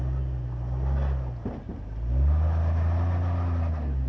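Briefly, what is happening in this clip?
Jeep Cherokee XJ engine revving up and down in repeated bursts under load as the Jeep crawls over a boulder.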